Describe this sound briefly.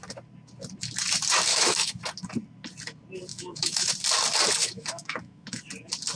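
Foil wrappers of Bowman Chrome baseball card packs being torn open and crinkled by hand, one pack after another.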